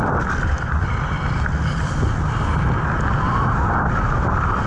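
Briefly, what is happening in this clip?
Wind buffeting the camera microphone on a fast mountain-bike descent, over the rolling noise of tyres on a wet gravel trail.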